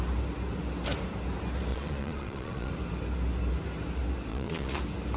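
Steady low hum of PCB factory machinery running, with a few brief sharp clicks: one about a second in and two close together near the end.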